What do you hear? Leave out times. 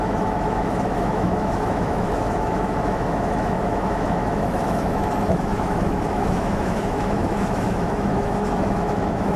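1996 Nova Bus RTS-06's Detroit Diesel Series 50 four-cylinder diesel engine and Allison VR-731 transmission running, heard from on board the bus.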